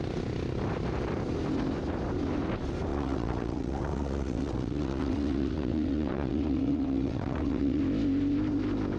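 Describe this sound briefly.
Dirt bike engine running as the bike is ridden along a dirt trail.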